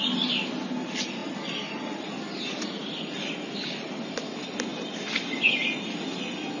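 Birds chirping on and off, short scattered calls over a steady outdoor hiss, with a few small sharp clicks.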